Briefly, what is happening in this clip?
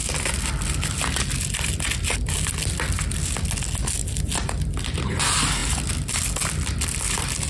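Plastic bubble wrap crinkling and crackling as it is folded by hand around small crystals and cut with scissors.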